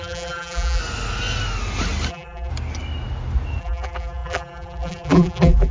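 Happymodel Mobula 6 tiny whoop's motors whining with a pitch that wavers up and down, cutting off suddenly about one and a half seconds in. A low hum stays on, with a few sharp clicks and two loud thumps near the end before the sound stops.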